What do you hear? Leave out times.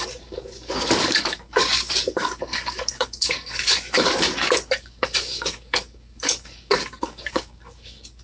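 A spoon stirring mutton korma in a cooking pot: irregular scrapes and light clicks against the pot.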